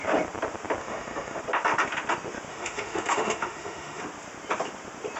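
Light wooden knocks and scrapes as an adjustable plywood fence is set and slid into place on a tilted plywood router table: a handful of short, separate clunks a second or so apart.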